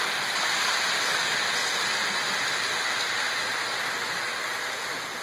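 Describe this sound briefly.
HO-scale model freight train rolling along the layout track.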